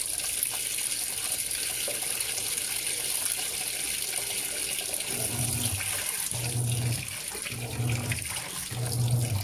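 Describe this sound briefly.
Panasonic 16 kg top-load washing machine agitating.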